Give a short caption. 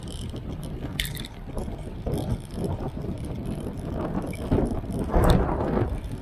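A bicycle ridden at speed through city streets: a steady rumble of road and rushing air on the microphone, broken by frequent rattles and knocks as the bike goes over bumps.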